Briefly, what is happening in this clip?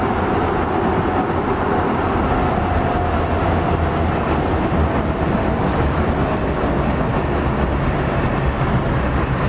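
Osaka Metro 25 series subway train running through a tunnel, heard from inside the car: a steady rumble of wheels on rail with a motor whine.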